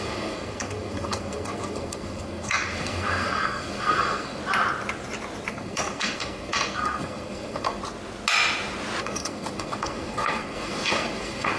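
Irregular sharp metallic clicks and taps as bucket tappets are set by hand into their bores in a Toyota 3S-FE cylinder head, about a dozen over the stretch, the loudest about two and a half and eight and a half seconds in.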